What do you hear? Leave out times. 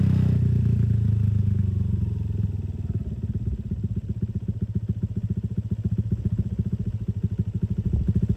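Honda Vario 150's single-cylinder scooter engine revved through a CLD Racing New C3 Oval aftermarket exhaust with a half baffle. It is held at a raised rev.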